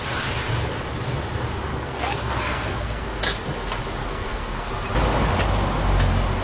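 Double Fairlie narrow-gauge steam locomotive moving slowly at low speed, a steady rumble with a short hiss of steam about half a second in and a sharp clank about three and a half seconds in. The rumble grows louder near the end as the engine draws close.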